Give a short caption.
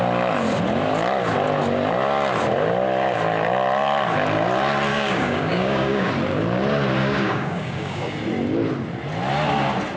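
Rock bouncer buggy engine under hard throttle, revving up and down over and over as it claws up a rocky hill climb.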